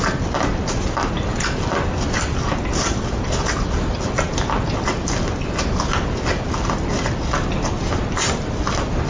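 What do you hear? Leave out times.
Close-miked chewing and biting of sauce-dipped corn on the cob: irregular wet mouth clicks and smacks, with a few louder bites.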